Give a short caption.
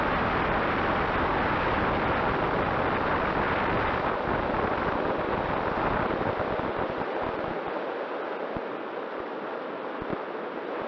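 Wind rushing and buffeting over the onboard camera microphone of a Mini Talon RC plane in flight, loud and gusty, with a faint steady whine from its Sunnysky 2212 brushless motor underneath.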